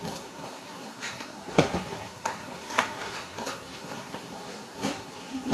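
Scattered light knocks and clatters of someone moving about a kitchen: cupboard or door handling and footsteps on a hard floor, with the sharpest knocks about one and a half seconds in and just before the end.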